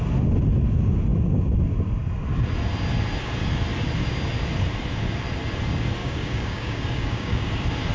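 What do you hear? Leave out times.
Jet aircraft running: a steady rumble with a thin, high-pitched whine above it. The sound changes abruptly a couple of times.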